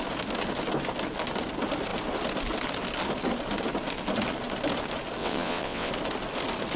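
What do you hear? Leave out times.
Steady rain on window glass: an even hiss with many small, quick ticks of drops striking the pane.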